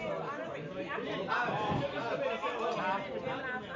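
Several people talking over one another: crowd chatter in a large pub room.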